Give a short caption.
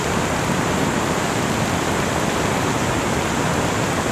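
Heavy rain pouring steadily, a dense, even hiss.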